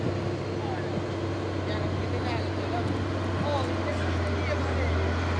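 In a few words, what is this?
truck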